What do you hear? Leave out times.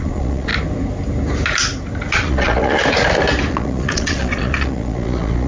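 Light clicks and taps from diecast model cars being handled.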